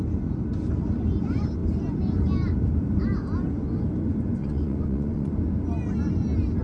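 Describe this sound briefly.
Cabin noise of a Southwest Boeing 737 taxiing after landing: a steady low rumble of engines and airframe, with faint passenger voices chattering under it.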